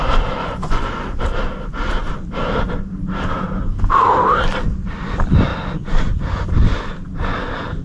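A runner breathing hard and rhythmically, about two breaths a second, with one louder voiced gasp about four seconds in.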